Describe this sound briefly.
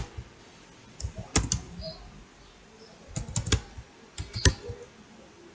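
Typing on a computer keyboard.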